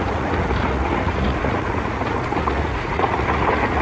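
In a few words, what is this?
horse hooves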